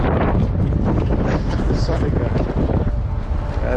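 Wind buffeting the microphone during a bicycle ride, a steady low rumble, with faint snatches of voices in the middle.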